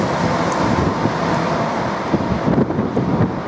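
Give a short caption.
Eurostar Class 373 (e300) high-speed electric train passing through a station without stopping.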